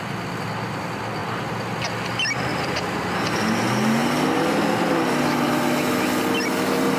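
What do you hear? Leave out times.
Heavy mining machines running.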